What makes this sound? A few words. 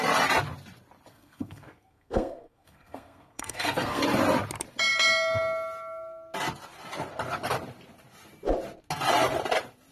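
work strokes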